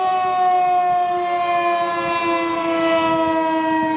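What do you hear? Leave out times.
Federal Signal 2001-130 electromechanical outdoor warning siren winding down after its steady Alert signal: a loud wail that falls slowly and steadily in pitch as the rotor coasts to a stop.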